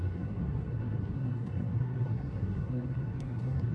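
Airliner cabin noise on the ground after landing: a steady low rumble from the running jet engines and air system, with a faint steady high whine. There is one short click right at the start.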